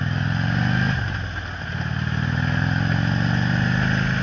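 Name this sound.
motorcycle engine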